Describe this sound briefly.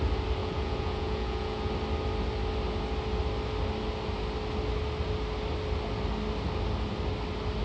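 Seibu 2000 series electric train running, heard from inside the passenger car. There is a steady rumble of wheels on rail, with a hum of several steady tones from the traction equipment.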